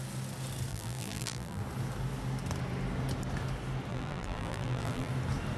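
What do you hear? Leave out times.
Piaggio Porter NP6's four-cylinder petrol/LPG engine idling steadily and quietly, with a few faint clicks over it.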